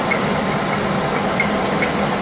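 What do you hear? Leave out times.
Tos SU-125 heavy-duty engine lathe running under power.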